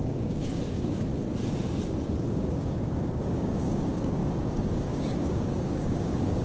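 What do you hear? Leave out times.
Steady rumble of heavy surf and wind on the microphone, with a few brief scraping sounds.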